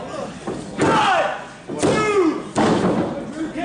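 Three sharp slams on a wrestling ring, about a second apart, the first two each followed by a loud shouted cry.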